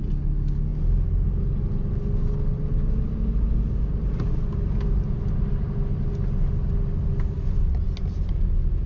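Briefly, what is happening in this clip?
Cabin noise of a pickup truck driving slowly on a wet dirt road: a steady low engine hum and tyre rumble, with the engine's pitch drifting slightly, and scattered short ticks.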